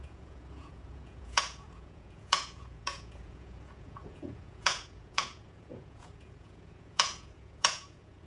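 Kitchen knife chopping mushrooms on a plastic cutting board: about eight sharp knocks of the blade on the board at irregular intervals, the first about one and a half seconds in.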